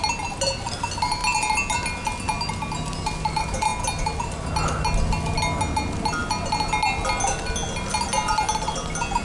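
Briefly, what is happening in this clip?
Bells on a grazing flock of goats and sheep, clanking and tinkling irregularly as the animals move.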